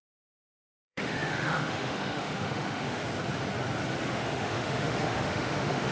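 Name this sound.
outdoor ambience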